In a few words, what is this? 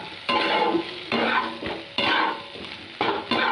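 stirring in pan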